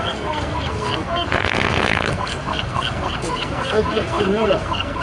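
A prank fart sound: one loud burst lasting just under a second, about one and a half seconds in. Behind it, small high chirps repeat at about four a second.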